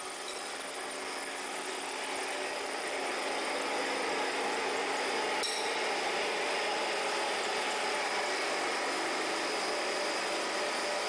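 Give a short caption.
Fish feed processing line machinery running: a loud, steady industrial din of motors and extrusion equipment with several constant humming tones.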